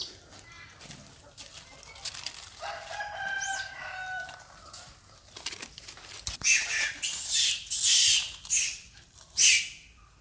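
Animal calls. A drawn-out pitched call comes about three seconds in, then a run of loud, shrill cries in the second half.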